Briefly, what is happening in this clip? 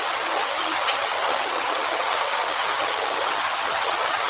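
Steady rain falling, an even hiss with scattered sharper drops.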